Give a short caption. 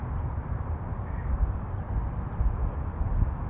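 Wind buffeting the camera microphone: a steady low rumble that rises and falls in gusts, with a hiss on top.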